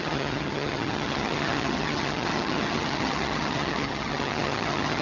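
Ocean surf breaking and washing up the beach, with wind buffeting the microphone: a steady rushing noise.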